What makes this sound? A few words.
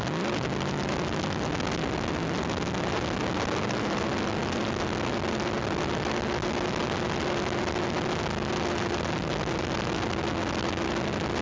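race car engine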